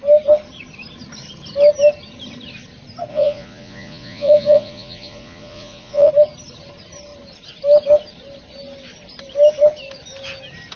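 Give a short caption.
Eurasian hoopoe calling.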